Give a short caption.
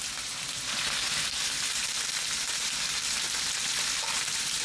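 Chunks of bone-in pork cartilage searing in ginger-garlic oil in a nonstick frying pan.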